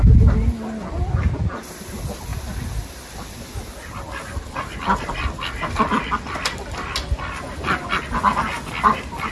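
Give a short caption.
Backyard poultry calling in scattered short clucks and squawks.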